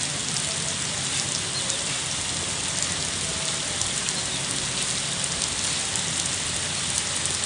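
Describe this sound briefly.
Steady rain falling on a paved road and wet tiles: a constant hiss with many small, sharp drop ticks.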